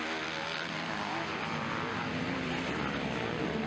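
Motocross dirt bike engine revving on a dirt track, its pitch rising and falling with the throttle.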